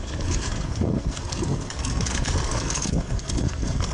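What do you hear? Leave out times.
Giant Talon 3 29er hardtail mountain bike rolling fast over a dirt trail: continuous rattling and clatter from the bike and tyres jolting over roots and bumps, over a steady low rumble.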